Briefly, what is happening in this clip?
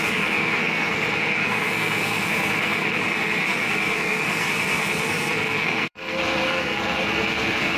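Tyre-shop compressed-air equipment running: a steady machine hum with an even hiss of air.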